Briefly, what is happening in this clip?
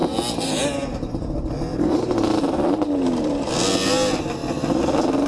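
Off-road motorcycle engine ridden hard over sand, revving up and down again and again.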